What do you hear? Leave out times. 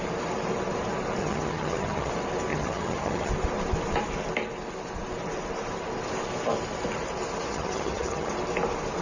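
Sardines in sauce simmering and sizzling in a nonstick frying pan, a steady hiss, with scattered taps and scrapes of a wooden spatula stirring in the pan.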